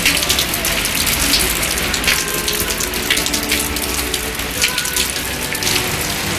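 Steady rain with many single drops splashing close by, each one a sharp tap over the hiss.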